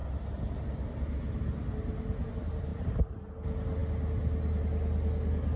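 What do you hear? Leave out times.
A Network Rail test train led by a diesel HST power car approaching and passing, its engine running with a steady low drone that grows louder as it nears.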